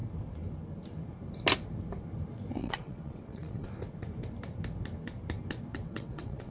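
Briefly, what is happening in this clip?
Small clicks and knocks of art supplies being handled and set down on a craft table.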